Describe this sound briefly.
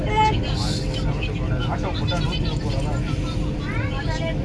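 Running noise of the Vande Bharat Express electric train set heard from inside the coach.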